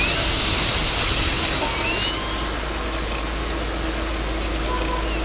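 Outdoor ambience: a steady hiss over a low hum, with a few short rising chirps, the clearest about one and a half seconds in.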